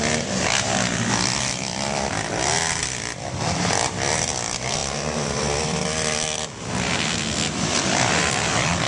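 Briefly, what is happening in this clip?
Several racing ATV engines revving hard around a dirt track. The pitch rises and falls again and again as the riders accelerate and back off over the jumps.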